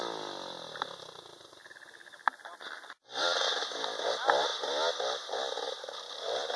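Dirt bike engines revving in repeated rising and falling surges as the bikes climb a steep, muddy hill trail. The sound drops out completely for a moment about two and a half seconds in, then the revving resumes.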